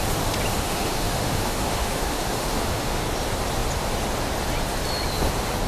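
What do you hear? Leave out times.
Outdoor countryside ambience: a steady rustling hiss with a few faint, short bird chirps scattered through it.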